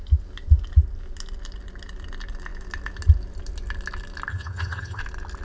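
Hot water pouring from a kettle onto coffee grounds in a metal mesh pour-over filter, trickling and splashing down into a glass carafe, with the splashing growing clearer about one and a half seconds in. A few dull bumps sound under it.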